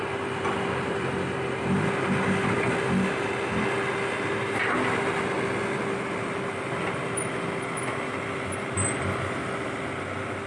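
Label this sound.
dump truck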